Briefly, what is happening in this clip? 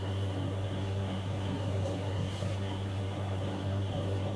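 A steady low electrical hum of room tone.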